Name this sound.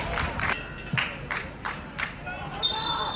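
whistle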